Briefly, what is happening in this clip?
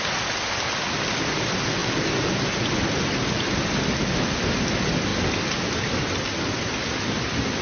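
Steady rain falling.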